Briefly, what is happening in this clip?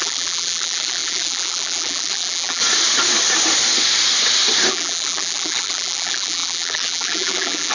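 Whole scotch bonnet peppers sizzling in hot oil in a metal pot, a loud, steady hiss.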